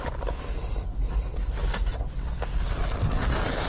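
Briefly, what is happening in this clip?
Paper sandwich wrapper crinkling and rustling as a McRib is handled, with scattered small clicks.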